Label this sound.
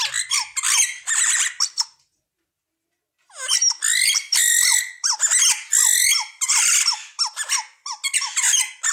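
squeaky toy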